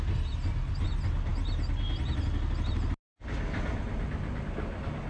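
Autorickshaw engine running with road noise, heard from inside the moving auto. A steady low rumble that cuts out for a split second about three seconds in, then resumes.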